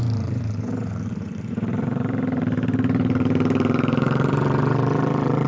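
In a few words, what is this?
vehicle engine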